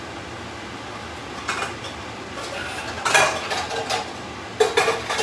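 Metal pan and utensils being handled, clattering and clinking: a knock about one and a half seconds in, a burst of clinks past the middle, and a few sharp knocks near the end.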